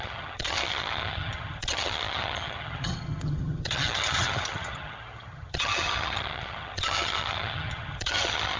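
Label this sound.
gunshot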